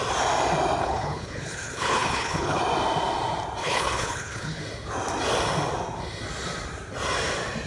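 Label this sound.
breathing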